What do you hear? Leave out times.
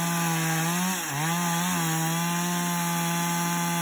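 Chainsaw mounted in an Alaskan chainsaw mill running at full throttle while ripping a log lengthwise into a slab, its pitch wavering under the load of the cut.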